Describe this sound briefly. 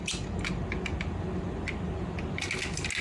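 Diecast metal model cars being handled: small opening doors and metal and plastic parts clicking and rattling in quick clusters.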